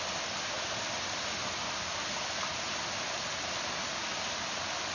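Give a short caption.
Small waterfall pouring over a rock face into a pool: a steady rush of falling water.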